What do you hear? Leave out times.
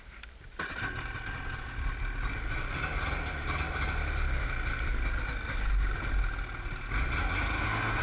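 Snowmobile engine running as the sled moves through the snow.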